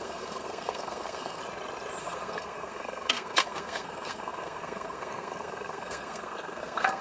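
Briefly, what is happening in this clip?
Svea 123R pressurised petrol stove burning with a steady rushing sound under a kettle.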